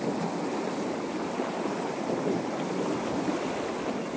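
Sea surf washing against a rocky shore: a steady rush of water with no distinct breaks or splashes.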